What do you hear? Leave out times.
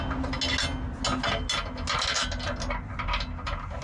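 Irregular small metallic clicks and clinks of an Allen screw, its washer and a hex wrench being worked into a metal suspension drop bracket.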